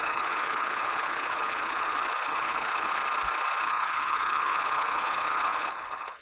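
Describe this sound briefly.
Metal lathe running with a steady whine.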